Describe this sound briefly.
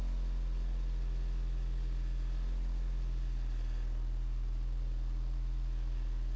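Competition car's engine idling steadily with a low, even hum, heard from inside the stripped, roll-caged cabin while the car stands still.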